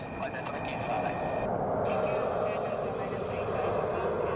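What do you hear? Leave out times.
Boeing 747-8 freighter on final approach with gear down, passing low overhead on its four GEnx turbofans.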